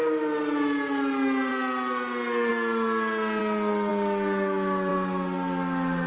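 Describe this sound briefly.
American Signal T-135AC rotating outdoor warning siren sounding for a test.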